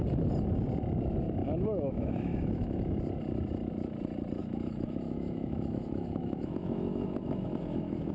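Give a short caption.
Trials motorcycle engine close to the microphone, revving up and down repeatedly as the throttle is worked over steep mounds and banks.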